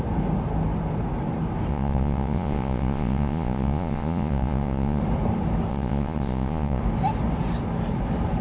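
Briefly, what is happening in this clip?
Steady road and engine noise inside a moving car's cabin.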